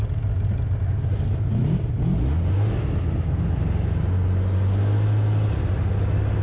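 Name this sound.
snowmobile engine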